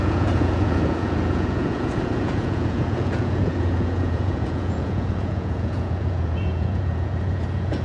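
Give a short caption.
DR1A diesel multiple unit moving slowly past.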